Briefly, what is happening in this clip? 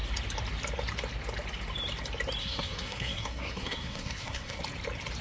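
A small woodland stream trickling and running steadily.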